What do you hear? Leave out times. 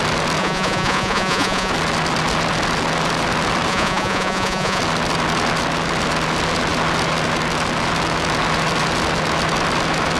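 Motorcycle cruising at highway speed: a steady low engine drone under a constant rush of wind and road noise.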